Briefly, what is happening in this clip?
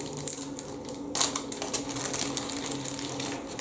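Small zip-lock plastic bag of 3D-printed model kit parts crinkling and crackling in the hands as it is opened.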